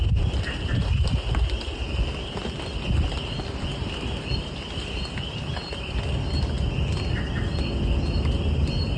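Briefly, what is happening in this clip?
Night-time chorus of insects.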